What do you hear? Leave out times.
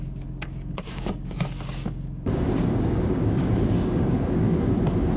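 Car heard from inside the cabin, its engine idling with a low steady hum, while an ice scraper scrapes and knocks snow and ice off the windshield in short sharp strokes.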